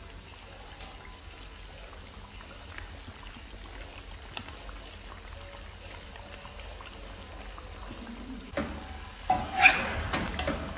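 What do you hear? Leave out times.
Meat curry frying in a steel kadai, a steady sizzle.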